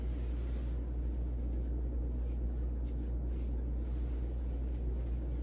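Steady low hum of a quiet room, with faint scattered scratches and rustles.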